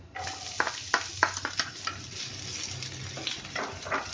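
Chopped onion sizzling as it drops into hot oil in a frying pan, the hiss starting about half a second in and carrying on. Sharp clacks of a wooden spatula come as the onion is scraped in and stirred.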